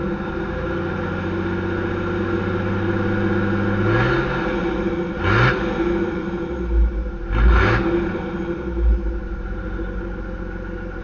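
Toyota Land Cruiser HDJ80's turbo-diesel straight-six idling through a 2.25-inch exhaust, revved up sharply twice about two seconds apart midway, then dropping back to a steady idle.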